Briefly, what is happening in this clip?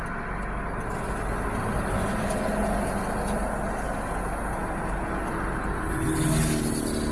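Cross traffic of cars and a semi-truck driving past, heard from inside a car stopped at the light, as a steady low rumble of road noise.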